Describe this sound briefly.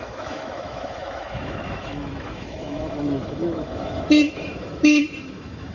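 A vehicle horn giving three short toots on one steady pitch.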